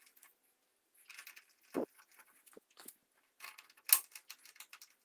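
Small steel screws clicking and clinking against a magnetized driver bit and the metal transfer-case housing as they are picked up and set in their holes. Scattered light taps, with a sharper knock about two seconds in and another just after four seconds.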